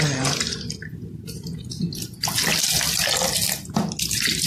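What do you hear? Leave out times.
A hand splashing and sloshing through churned cream and icy buttermilk in a metal bowl, gathering the freshly separated butter.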